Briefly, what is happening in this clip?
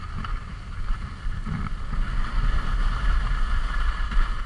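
Wind buffeting a helmet or body-mounted camera's microphone during a downhill ski run, with the skis hissing and scraping over packed snow, swelling and fading as the skier moves.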